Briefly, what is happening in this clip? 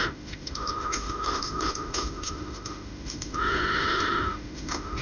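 Hearthstone V2 ratchet haptic coin being turned in the fingers: sharp ratchet clicks.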